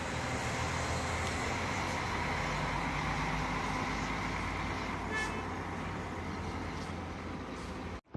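Intercity coach engine running with a steady low hum as the coach drives off, with a short high toot about five seconds in. The sound cuts off suddenly near the end.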